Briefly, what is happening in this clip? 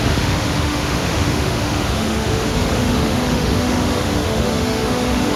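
Large waterfall: a dense, steady rush of whitewater pouring over a rock ledge into the pool below.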